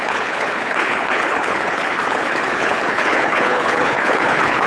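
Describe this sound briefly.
Audience applauding.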